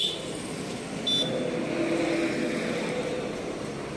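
Bajaj CNG auto-rickshaw's 225 cc single-cylinder four-stroke engine running at idle, a steady hum. A short, sharp, high-pitched sound comes at the start and a fainter one about a second later.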